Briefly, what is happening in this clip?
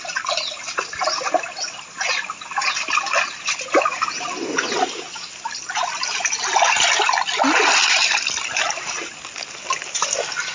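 Stream water splashing and trickling around someone wading with a hand net: irregular splashes.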